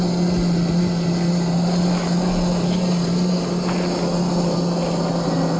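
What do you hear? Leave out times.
Electric drive of a 1/10-scale RC crawler, its 540-size 27-turn brushed motor and gearing, giving a steady whine as the car drives.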